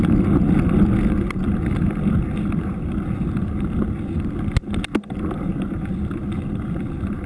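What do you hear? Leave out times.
A low, steady rumble of riding noise from a mountain bike rolling along a gravel road, with wind on the microphone.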